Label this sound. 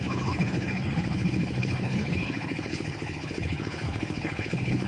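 motor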